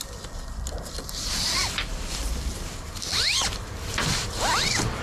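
Nylon tie-down strap webbing zipped through its buckle in two quick pulls, with a couple of sharp clicks from the buckle.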